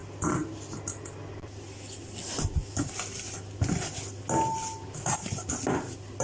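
Metal potato masher working boiled potatoes in a stainless steel bowl: irregular knocks, clanks and scrapes of metal on the bowl, twice leaving the bowl ringing briefly.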